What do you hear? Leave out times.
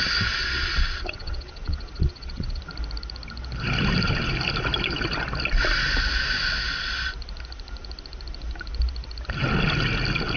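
Scuba diver breathing through a regulator underwater.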